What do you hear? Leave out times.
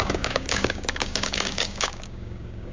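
A car engine runs low and steady as a tyre rolls over and crushes crunchy snacks and plastic toys.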